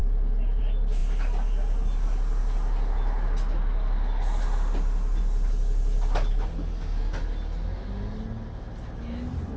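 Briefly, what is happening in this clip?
Engine and road rumble heard from inside a moving single-deck bus.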